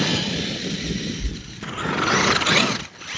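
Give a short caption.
Radio-controlled truck driving through snow: its motor and drivetrain whine rising and falling with the throttle over the crunch and churn of the tyres. The sound changes abruptly several times.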